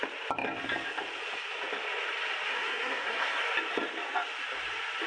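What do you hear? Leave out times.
Raw chicken pieces sizzling in hot ghee in a steel pot, frying over high heat. A metal slotted spoon stirs them and scrapes and clicks against the pot now and then.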